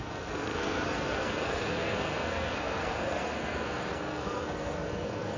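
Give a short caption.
Busy city street ambience.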